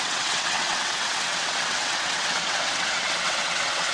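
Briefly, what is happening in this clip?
Backyard pond waterfall: water spilling down stacked rocks into a koi pond, a steady splashing of falling water.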